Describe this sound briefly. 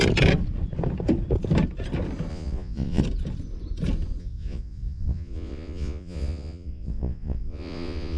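Irregular clicks, rattles and knocks of fishing gear being handled on a kayak while a hooked bass is landed, over a low rumble of wind on the microphone.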